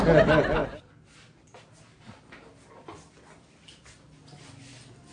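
A man's voice for about the first second, then a quiet room with faint scattered clicks and a low hum.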